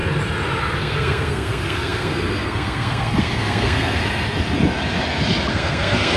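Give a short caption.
Boeing 737-800 jet airliner's twin CFM56-7B turbofans on final approach, passing low overhead.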